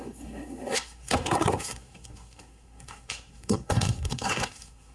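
A folding knife cutting excess foam clay away from a styrofoam form, with sharp clicks and knocks as the knife and clay are handled on a plastic cutting mat. They come in two clusters, about a second in and again around four seconds in.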